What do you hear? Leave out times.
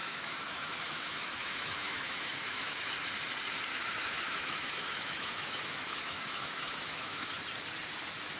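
Märklin H0 model trains running on stamped-steel M-track.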